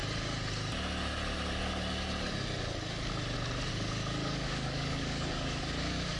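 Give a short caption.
Single motorcycle engine running steadily at low speed while the bike is ridden over a rough, rocky mountain track, recorded from on the bike.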